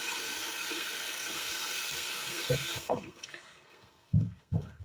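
Bathroom sink tap running while water is splashed on the face; the tap shuts off suddenly about three seconds in. A few low thuds follow.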